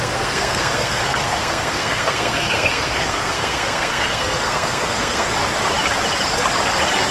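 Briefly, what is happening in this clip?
Muddy, swollen river flowing fast: a steady wash of moving water.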